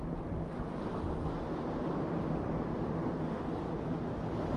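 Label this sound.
sea waves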